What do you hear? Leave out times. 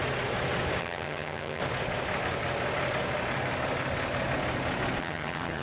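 Heavy diesel truck engine idling steadily, a constant low drone with a broad rushing noise over it.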